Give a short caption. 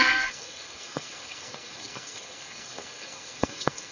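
Mobile phone emergency alert tone, signalling a Civil Defence tsunami warning.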